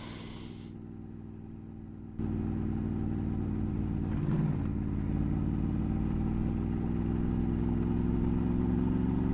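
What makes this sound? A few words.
motorcycle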